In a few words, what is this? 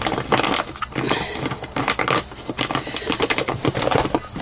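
plastic wrap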